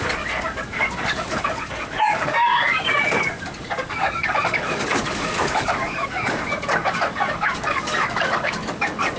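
Chickens clucking and calling as they are caught and handled, with a brief louder outburst between one and a half and two and a half seconds in. Scattered clicks and rustles run under the calls.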